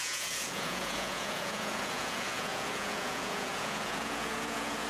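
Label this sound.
truck engine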